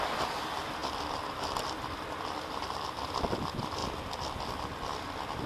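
Steady rush of wind and tyre noise from a bicycle riding along a paved road, with a few light knocks and rattles scattered through it.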